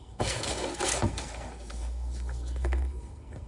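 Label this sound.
handling packaging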